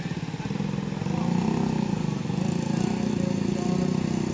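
Small motorcycle and scooter engines running at low speed as several bikes move past close by.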